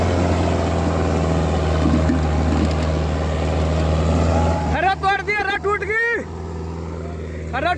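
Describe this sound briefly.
Sonalika 750 tractor's diesel engine running steadily under heavy load, dragging a disc harrow through wet mud. Men's voices call out a few times over it.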